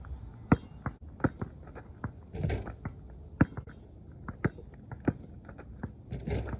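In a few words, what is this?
basketball dribbling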